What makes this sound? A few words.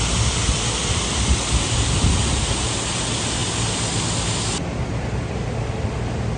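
fountain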